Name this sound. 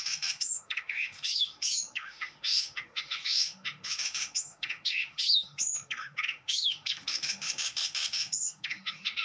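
songbird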